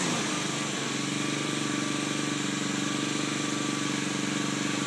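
Walk-behind lawn mower engine running. Its pitch and loudness drop just after the start, and then it runs steadily at a lower speed.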